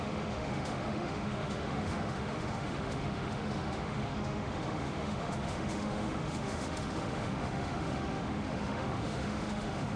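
Copenhagen Metro driverless train heard from inside the car while running at speed through a tunnel: a steady, loud rumble of wheels on rails, with scattered faint ticks.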